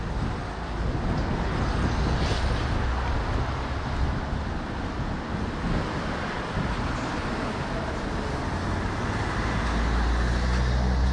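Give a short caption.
Road traffic on a city street: a steady low rumble of vehicle engines and tyre noise.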